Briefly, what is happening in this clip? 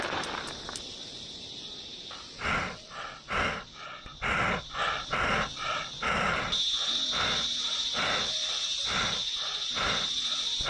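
Steady high insect drone of crickets or cicadas.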